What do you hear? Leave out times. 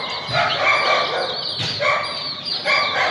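Dozens of domestic chicks peeping, high and shrill, without a break.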